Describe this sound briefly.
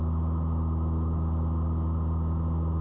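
Cessna 172's piston engine and propeller, heard inside the cockpit.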